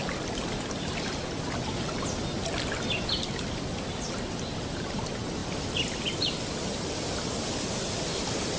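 Shallow water trickling and lapping steadily, with short high bird chirps every second or two.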